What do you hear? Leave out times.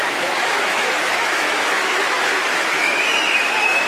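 Audience applauding steadily.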